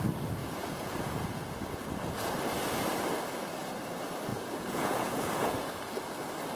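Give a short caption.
Small waves breaking and washing up a sandy shore, with wind buffeting the microphone.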